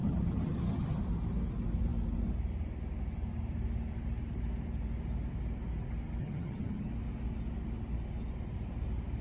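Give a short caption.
Transperth city buses driving slowly through a station bus stop, engines running steadily with a low drone.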